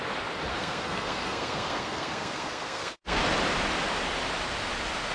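Steady wind and surf noise on a sandy beach, with wind rumbling on the microphone. The sound cuts out for an instant about three seconds in and comes back a little louder.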